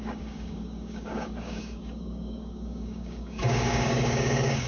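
KitchenAid stand mixer's motor switched on briefly, running steadily for about a second near the end before stopping.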